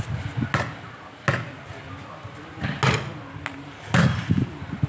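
A volleyball being struck and bouncing: a string of sharp slaps and thuds, about six in all, unevenly spaced, the loudest near the middle.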